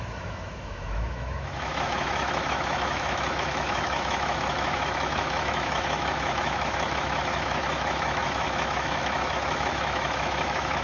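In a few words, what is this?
diesel truck engine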